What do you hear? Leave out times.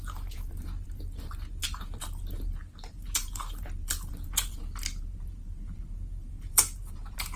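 A person chewing and biting fried potatoes and roasted chicken, with many short crunches and mouth sounds.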